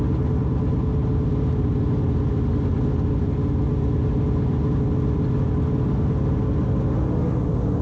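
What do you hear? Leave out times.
Pure Stock race car's engine running steadily at low revs, heard from inside the cockpit as the car rolls slowly.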